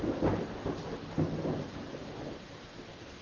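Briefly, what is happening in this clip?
Thunder.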